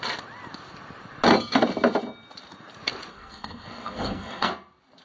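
Something dropped into an empty plastic wheelie bin lands with one loud knock about one and a half seconds in, followed by a short clatter. The bin's plastic lid shuts with a sharp knock about four and a half seconds in.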